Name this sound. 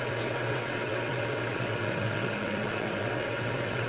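hum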